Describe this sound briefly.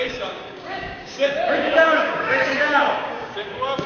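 People's voices calling out and talking, not picked up as words.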